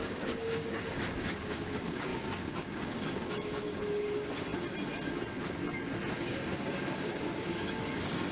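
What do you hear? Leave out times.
Victorian Railways J class 2-8-0 steam locomotive J549 and its train passing.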